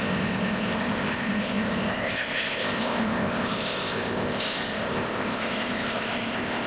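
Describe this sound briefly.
Caterpillar C7 diesel of a 2008 Ford F750 water truck running steadily as the truck moves in first gear, over the steady hiss of water jetting from its PTO-pump spray heads onto gravel.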